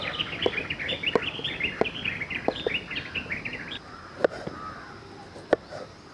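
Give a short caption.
Steel kitchen knife chopping through soft fruit onto a wooden cutting board.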